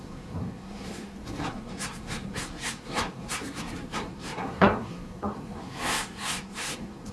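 Paintbrush scrubbing and dabbing paint onto a large canvas: a quick run of short brushing strokes, with one louder knock about five seconds in.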